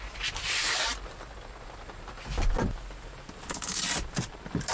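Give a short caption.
Light rain falling steadily on the camper, with scattered knocks, clinks and scrapes of cooking gear being handled on a wooden table: a cutting board cleared away and a small gas stove set up and fitted by its hose to a fuel canister.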